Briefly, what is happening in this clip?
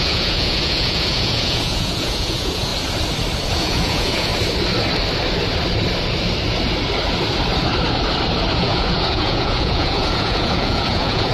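Belt conveyor running loaded with lumps of silica quartz.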